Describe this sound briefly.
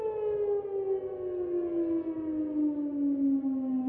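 Federal Signal Thunderbolt 1000 outdoor warning siren sounding its wail during a test.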